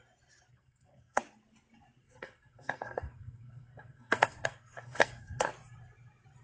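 Hard plastic pressure-washer accessories, the spray lance and foam bottle, clicking and knocking as they are handled and fitted together. There is one sharp click about one and a half seconds in and a quick run of clicks around the middle, then low rubbing handling noise near the end.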